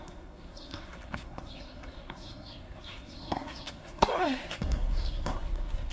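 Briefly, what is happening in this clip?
Tennis rally on a clay court: sharp pops of the ball off the rackets and scuffing steps.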